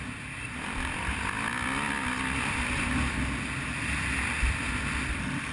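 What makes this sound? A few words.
dirt bike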